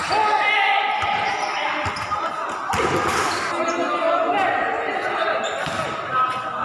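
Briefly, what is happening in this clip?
Basketball game sounds in a large roofed court: players shouting and calling out over the ball bouncing on the hard court floor, with sharp impacts scattered throughout.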